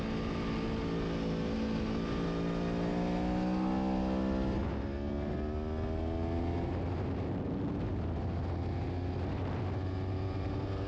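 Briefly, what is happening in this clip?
Aprilia Tuono V4 Factory's V4 engine at race pace, revving hard.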